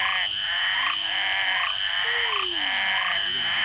Koforidua, Ghana - Amphibia Bonya, Ghana.
Variations of amphibian acoustic phenomena documented in Ghana. Specific species will be identified and documented off and onsite. Acoustic Ecologists are invited to join in this research.
*This soundscape will keep memory of the place since biodiversity is rapidly diminishing due to human settlements.
Recording format: Binaural.
Date: 22.08.2021.
Time: Between 8 and 9pm.
Recording gear: Soundman OKM II with XLR Adapter into ZOOM F4.